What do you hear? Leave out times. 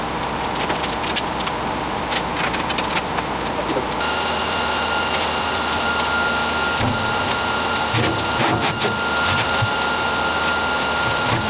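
Metal-fabrication shop tool noise in several short segments, each cutting off abruptly into the next. The later segments are mostly a steady hiss.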